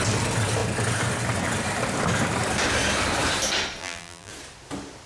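Overhead garage door opener running, a steady motor hum under the rattle of the door moving along its rails, stopping nearly four seconds in.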